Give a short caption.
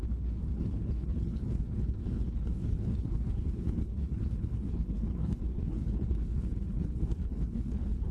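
Inside the cabin of a Boeing 737 during takeoff: a loud, steady, deep roar of the jet engines and rushing airflow, heard from a window seat.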